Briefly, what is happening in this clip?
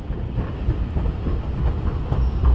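Passenger train running along the line, heard from an open carriage window: a steady rumble of wheels on rail with clickety-clack over the joints.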